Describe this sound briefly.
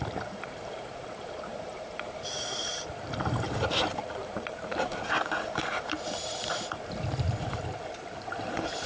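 Scuba regulator breathing heard underwater.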